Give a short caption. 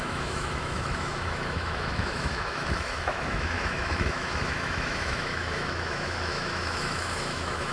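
Steady low outdoor rumble, with wind buffeting the phone's microphone in a heavy snowstorm.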